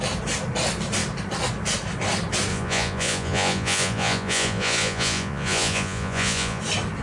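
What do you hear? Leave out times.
Paper being cut by hand.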